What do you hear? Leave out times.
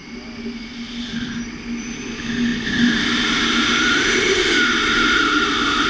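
Airflow rushing over the action camera's microphone on a tandem paraglider in flight, with a steady low hum.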